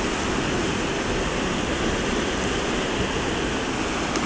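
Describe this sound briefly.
Steady rushing of a small waterfall on a rocky brook.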